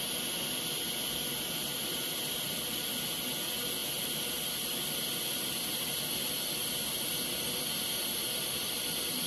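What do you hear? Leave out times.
TIG welding arc on thin 16-gauge stainless steel sheet.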